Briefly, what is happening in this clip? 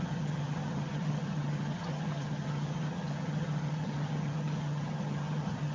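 Steady low mechanical hum with an even hiss above it, unchanging throughout.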